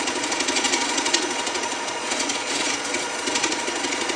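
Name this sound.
hand mixer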